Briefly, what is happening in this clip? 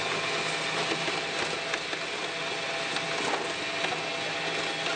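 EPS hot-melting recycling machine running, its twin-shaft crusher shredding expanded polystyrene foam: a steady motor hum under continual crackling and snapping of the foam being broken up.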